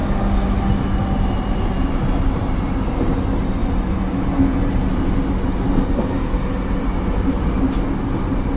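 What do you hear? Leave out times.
Running sound inside a JR East E231-series motor car with its Mitsubishi IGBT inverter: a steady rumble of wheels on rail and traction motors, with several faint steady whining tones.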